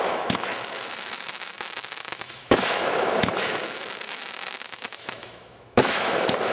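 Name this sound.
fireworks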